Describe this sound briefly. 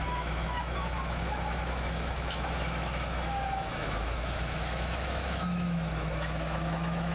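Crawler bulldozer's diesel engine running steadily under load as its blade pushes through stumps and brush.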